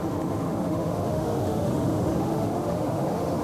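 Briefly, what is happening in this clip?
Airliner in flight heard from inside the cabin: a loud, steady, low noise of engines and airflow that holds even throughout.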